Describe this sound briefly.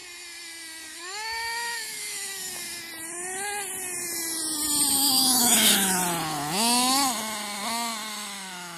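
HPI RC truggy's 4.6 cc nitro engine revving up and down as the truggy is driven, its pitch climbing and dropping again and again.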